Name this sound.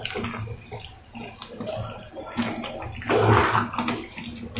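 stirring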